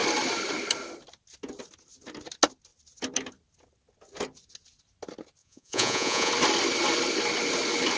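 A drill press running a half-inch Forstner bit at 730 RPM, boring into mahogany. The steady running stops about a second in, leaving a few scattered light knocks, then starts again about six seconds in for the next hole.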